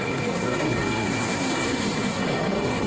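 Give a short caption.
Double-stack intermodal freight cars rolling past close by: a steady, loud rumble of steel wheels on rail with a constant high-pitched ringing tone over it.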